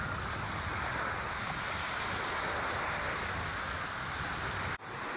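Sea surf washing onto a sandy beach: a steady, even rush of waves that drops out abruptly about five seconds in.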